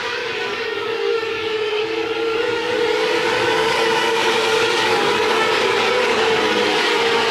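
A field of 600cc micro-sprint cars running laps on a dirt oval, their high-revving motorcycle engines blending into a steady high-pitched wail. The sound grows louder over the first few seconds and then holds.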